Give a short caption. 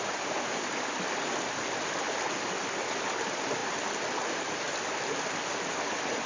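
Shallow rocky forest stream flowing over stones.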